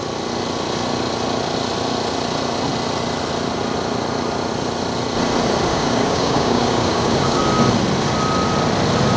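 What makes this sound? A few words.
truck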